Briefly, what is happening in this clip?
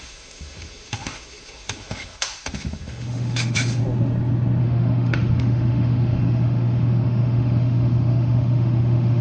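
Metal tongs scraping and clicking in a frying pan of flaked trout, with a light sizzle.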